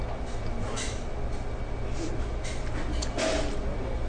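Steady low hum of a restaurant dining room, with a couple of short soft noises, one about a second in and one near the end.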